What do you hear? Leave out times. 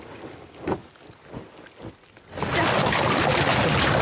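A few faint knocks.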